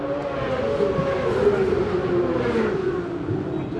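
Racing motorcycle engines running, several engine notes overlapping, with one note sliding down in pitch through the middle.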